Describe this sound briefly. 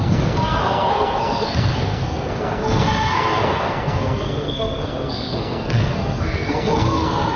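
Untranscribed voices chattering in a sports hall, with basketballs bouncing on the wooden court now and then.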